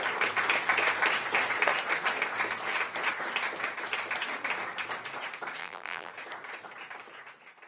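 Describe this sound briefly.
Audience applauding, many hands clapping together.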